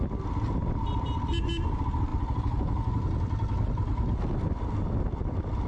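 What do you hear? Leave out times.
Motorcycle riding along the road, a steady low rumble of wind and engine.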